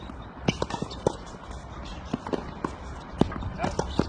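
Footsteps and shoe scuffs on a hard tennis court: a dozen or so light, irregular taps as a player walks and shuffles into position.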